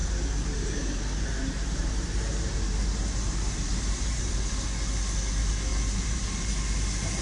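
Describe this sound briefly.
Railway station platform ambience: a steady low hum and background rumble with faint snatches of distant voices.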